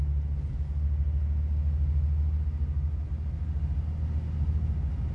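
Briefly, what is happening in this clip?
Volvo B9TL double-decker bus's straight-six diesel engine and road noise heard from inside the lower deck: a low drone that breaks off and picks up again several times, as at gear changes.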